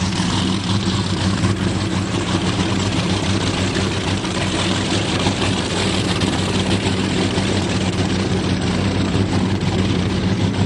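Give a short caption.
Supercharged engine of an Outerlimits performance powerboat idling with a deep, steady drone.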